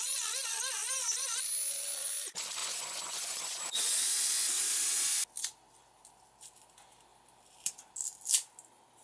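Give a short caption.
Dremel rotary tool spindle, set low on its speed scale, milling MDF with an end mill on a DIY CNC machine.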